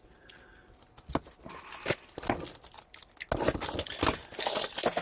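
Trading cards handled with a few sharp clicks, then a run of crinkling and tearing from a little past halfway as card packaging is opened.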